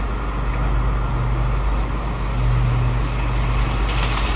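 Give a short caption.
English Electric Class 37 diesel locomotive's engine working steadily as it hauls a freight train past.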